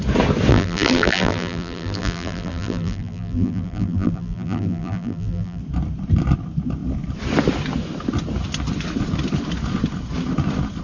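Close handling sounds from unhooking a fish and working an ice-fishing rod and line by hand: a loud burst of clicks and rattles about a second in, then scattered small clicks and taps, with another brief burst a little past halfway.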